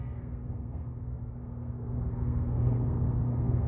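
Steady low background hum with no distinct events, growing a little louder toward the end; one faint tick about one and a half seconds in.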